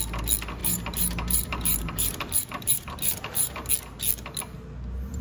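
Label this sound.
ratchet wrench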